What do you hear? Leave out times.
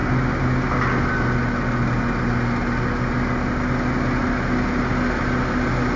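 Large diesel engines of a hydraulic mining excavator and a CAT 777D haul truck running steadily while the excavator loads the truck, a constant deep engine hum with no break.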